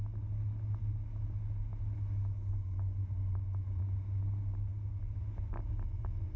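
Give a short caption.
Jeep Wrangler TJ driving off-road over a muddy, snowy dirt track: a loud, steady low rumble from the vehicle, with scattered clicks and knocks throughout.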